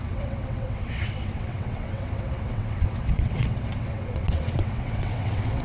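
A few faint, sharp clicks between about three and four and a half seconds in, as a small knife cuts a side shoot off a tomato plant.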